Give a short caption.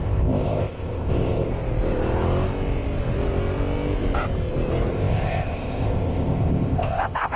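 Yamaha MT-07's 689 cc CP2 parallel-twin with an Arrow exhaust running under way, its pitch rising and falling as the throttle is worked.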